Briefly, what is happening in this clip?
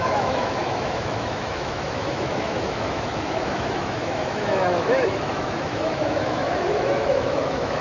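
Steady rush of water from an artificial rock waterfall pouring into an indoor pool.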